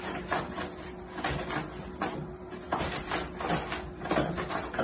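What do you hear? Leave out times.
Toilet paper roll spinning and rattling on its wall holder as a cat paws at it over and over: quick irregular clicks and paper rustle, over a steady hum.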